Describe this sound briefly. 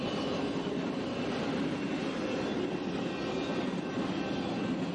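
Streamlined passenger cars of a steam excursion train rolling past on the rails, a loud steady rumble of wheels with some clickety-clack.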